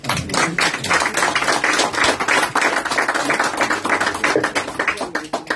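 Small audience and panel applauding with many hands clapping. It starts about a third of half a second in and thins out near the end.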